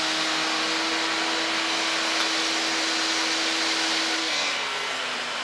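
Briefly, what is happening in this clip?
A loud, steady, fan-like whine of electric railway equipment over a hiss.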